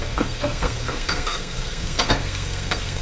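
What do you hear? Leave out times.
Chicken broth and minced garlic sizzling in a hot frying pan while a metal slotted spatula stirs and scrapes the pan, deglazing it. The spatula makes repeated short scrapes and taps against the pan.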